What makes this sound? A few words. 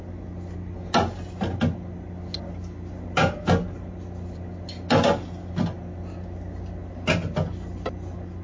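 soda cans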